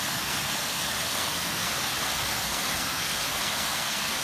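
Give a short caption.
Waterfall pouring down a rock face: a steady rush of falling, splashing water.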